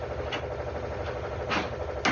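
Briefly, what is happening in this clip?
Pneumatic cutoff tool whining as its wheel cuts through quarter panel sheet metal, the pitch dipping each time it bites.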